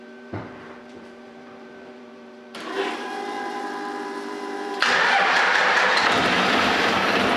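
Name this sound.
diesel engine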